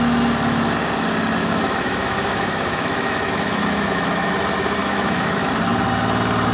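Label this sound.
drill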